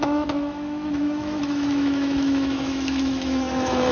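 Holden Commodore wagon doing a burnout: the engine is held at high revs with the rear tyres spinning. Its steady note sags slowly in pitch, and there are a couple of short cracks about half a second in.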